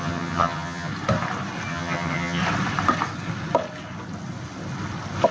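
Chicken, shrimp and cabbage sizzling in a large nonstick pan while a spatula stirs and tosses them, with several sharp knocks and scrapes of the spatula against the pan.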